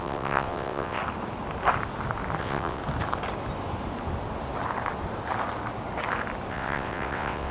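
Irregular soft knocks or steps, roughly one every second or so, over a steady outdoor background hiss.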